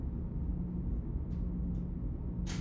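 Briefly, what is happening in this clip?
Car ferry's engines heard inside a cabin: a steady low rumble with a regular pulsing hum.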